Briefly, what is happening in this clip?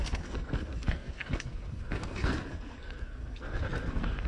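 Mountain bike descending a rough downhill trail: tyres and bike clattering over the ground with many sharp knocks, over a steady low rumble.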